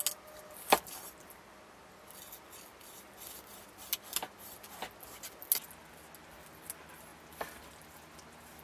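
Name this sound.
knife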